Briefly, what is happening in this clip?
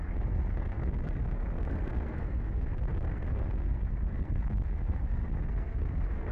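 Wind buffeting an exposed microphone: a loud, constant low rumble with no letup.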